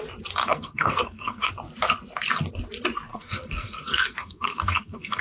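Close-miked mouth chewing a soft Subway sub roll with fresh mozzarella: quiet, irregular wet clicks and smacks, a few each second.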